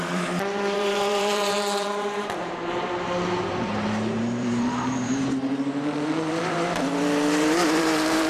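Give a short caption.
Formula 4 single-seater race car engines running at speed, the engine note stepping up and down with gear changes. Later a car accelerates hard, its pitch climbing and dropping back at each of several upshifts.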